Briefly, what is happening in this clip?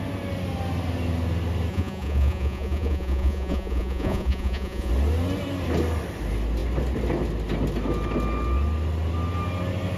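Case wheel loader's diesel engine working hard under load, its pitch shifting as it lifts a bucket of leaves and tips them into a garbage truck's steel hopper.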